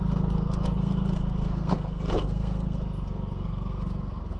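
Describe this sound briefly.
Motorcycle engine running while riding, with a few knocks from the road.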